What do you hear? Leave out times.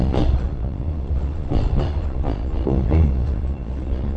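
Electric commuter train running along the track, heard from inside the driver's cab: a steady low rumble of wheels and running gear, with irregular clacks as the wheels pass over rail joints.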